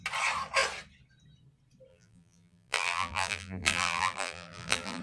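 Metal ladle stirring thick chickpea curry in an aluminium kadhai: a short bout of scraping and stirring, a pause of about two seconds, then stirring again.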